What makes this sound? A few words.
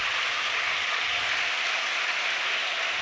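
hiss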